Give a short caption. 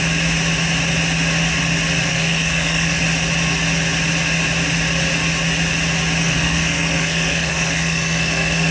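Airbus A320 jet engines idling steadily at the gate: a constant low hum under a high whine, unchanging in pitch and level. The engines are being kept running after parking because the aircraft's APU is inoperative and ground power is not yet connected.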